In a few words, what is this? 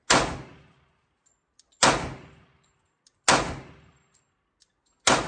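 pistol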